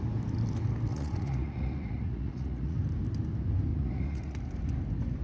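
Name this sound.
cat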